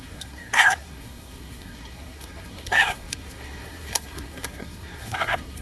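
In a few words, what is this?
bird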